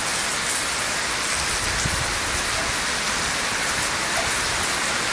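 Steady heavy rain falling, an even hiss with scattered drop hits.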